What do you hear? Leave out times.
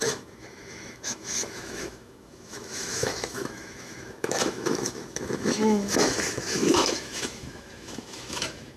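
Small cardboard shipping box being cut open and unpacked by hand: scattered scrapes and clicks as the packing tape is slit and the box is turned and handled.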